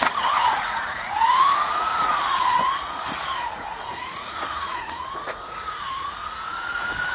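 Electric motor and drivetrain of a Huan Qi RC mini buggy whining as it drives. The pitch rises and falls in uneven waves about once a second as the throttle changes, and climbs near the end.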